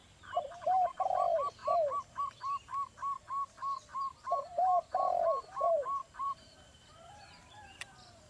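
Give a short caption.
Zebra doves and spotted doves cooing.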